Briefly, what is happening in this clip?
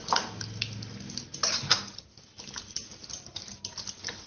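Raw chicken pieces being mixed by hand with spices and ginger-garlic paste in a glass bowl.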